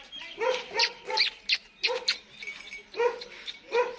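A dog barking in quick runs of short, sharp barks, two or three a second, pausing briefly near the middle.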